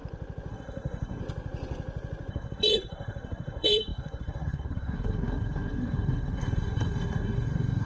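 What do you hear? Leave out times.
Suzuki Gixxer 250's single-cylinder engine running at low road speed.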